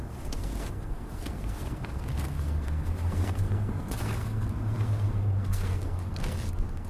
East Village, Calgary, AB, Canada - What's the story?
“This is my Village” explores narratives associated with sites and processes of uneven spatial development in the East Village and environs. The recorded conversations consider the historical and future potential of the site, in relation to the larger development of the East Village in the city.